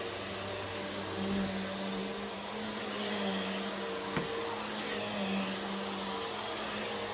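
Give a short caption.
Upright vacuum cleaner running on carpet with no debris being picked up: a steady motor drone with a thin high whine on top.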